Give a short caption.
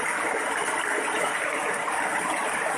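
Small waterfall: water spilling over a rock ledge in thin sheets and splashing onto the rocks below, a steady rushing without let-up.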